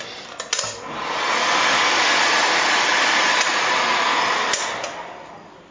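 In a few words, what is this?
heat gun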